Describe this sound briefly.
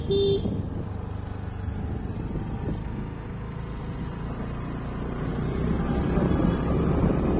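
Wind rushing on the microphone of a moving motorcycle.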